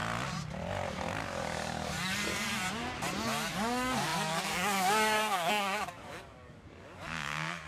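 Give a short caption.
Motocross bikes' engines revving hard and easing off again and again as riders pass, the pitch rising and falling.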